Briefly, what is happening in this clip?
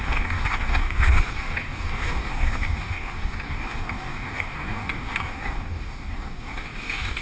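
Mountain bike riding fast down a dirt forest trail, heard through a GoPro Hero 2 on the rider: a steady rush of wind on the microphone and tyre rumble, broken by many quick rattles and knocks over bumps.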